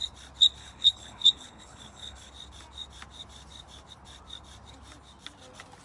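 Wooden bow drill spindle squeaking as it spins against the fireboard and handhold, driven by quick, even bow strokes, about five a second, with three louder squeaks about a second in. The friction is working the spindle toward an ember.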